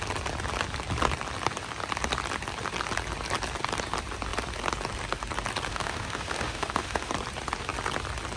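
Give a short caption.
Light rain falling steadily, a dense patter of many small drops.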